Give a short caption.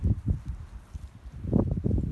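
Wind buffeting the phone's microphone in uneven gusts, mostly a low rumble.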